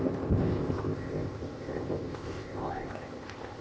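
Steady rumble of a moving car heard from inside the cabin: road and wind noise, with one short knock about half a second in.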